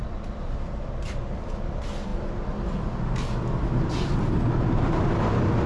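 Steady low rumbling outdoor background noise with a few faint light clicks, swelling louder near the end.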